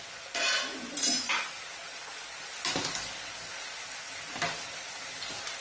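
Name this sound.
pot stirring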